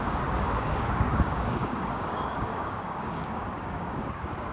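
Steady city street traffic noise, with a brief low knock about a second in.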